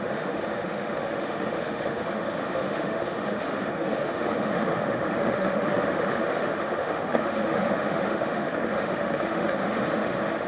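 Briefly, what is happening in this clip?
Homemade gas forge burner, a 3/4-inch pipe burner tube firing into the forge, running with a steady rushing noise.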